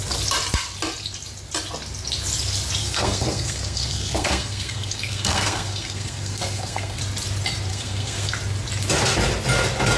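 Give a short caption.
Sliced onions frying in hot cooking oil in a nonstick wok, sizzling with constant crackles and pops.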